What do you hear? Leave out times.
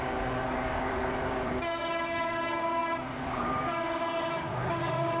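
WDP 4D diesel locomotive hauling an express train passes at speed, engine rumble and wheels on the rails growing louder.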